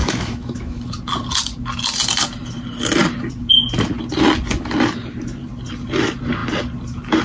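A person crunching and chewing Miss Vickie's jalapeño potato chips, in irregular bites and chews.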